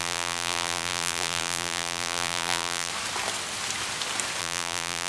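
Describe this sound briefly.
Steady rain falling on a surface: an even hiss with small drop ticks scattered through it.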